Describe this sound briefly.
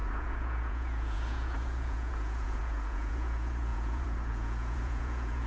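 Car driving on a wet road: engine running with a deep steady rumble and tyres hissing on the wet surface.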